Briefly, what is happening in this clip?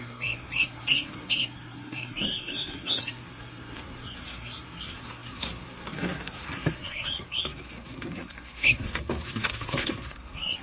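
Newly hatched Rio Grande turkey poults peeping: short, high chirps in quick runs of two to four, repeated throughout, over a low steady hum.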